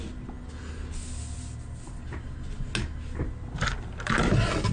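Light handling noises on a tabletop: a soft rustle, a few scattered clicks and knocks, then a louder cluster of knocking and rattling about four seconds in.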